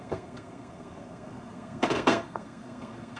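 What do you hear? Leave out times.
Metal spatula knocking against a wok.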